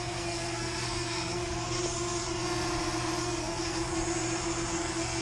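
Small quadcopter camera drone, a DJI Spark, flying, its propellers giving a steady hum.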